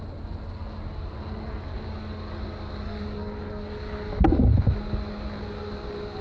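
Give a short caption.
Steady drone of a motorboat engine out on the river.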